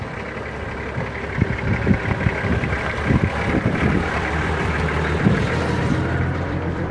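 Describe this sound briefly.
Wind buffeting the microphone.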